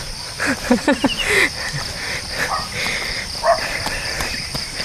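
Steady high-pitched insect chorus from the roadside vegetation. A few short voice sounds break in about a second in.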